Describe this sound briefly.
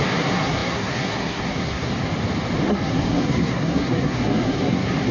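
Ocean surf breaking: a steady rush of crashing waves and whitewater, with no let-up.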